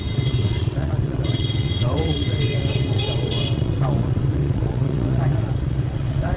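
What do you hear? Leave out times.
Street traffic with motorbike engines running as a steady low rumble.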